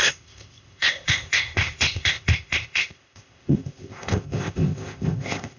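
Steel claw hammer driving a nail into a softwood board: one blow, then a quick run of about nine sharp blows at roughly four a second. A softer, lower rough sound follows for about two seconds.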